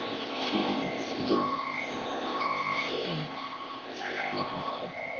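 Reversing beeper of a radio-controlled Scania tipper truck's sound module, sounding about once a second, over the background noise of the hall.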